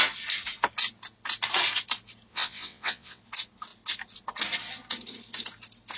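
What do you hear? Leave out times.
Biting and chewing sweet corn kernels off the cob: a string of short, crisp crunches.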